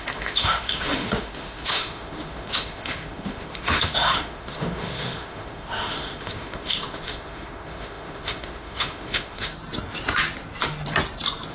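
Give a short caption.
Close-up eating sounds: wet chewing of raw prawn, and the shell of a raw red prawn being peeled by hand, heard as a run of sharp clicks and crackles.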